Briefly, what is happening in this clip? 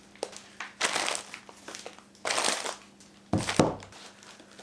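Plastic bags and food packaging rustling and crinkling as groceries are unpacked by hand, with irregular knocks and thuds of packages being set down on a table. A faint steady low hum runs underneath.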